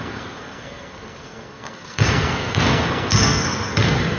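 A basketball dribbled on a hardwood gym floor before a free throw: one bounce at the start, then four bounces about two-thirds of a second apart from about two seconds in, each ringing on in the large hall.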